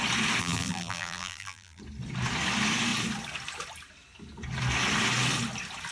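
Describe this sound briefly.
LG Turbodrum WTR807 direct-drive top-loading washer agitating its load in water. It starts abruptly.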